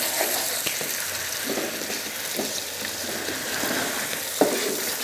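Tomato-and-spice masala sizzling in a hot wok as it is stirred and fried down (bhuna), with scraping and a few light knocks of the spoon against the pan, one louder near the end.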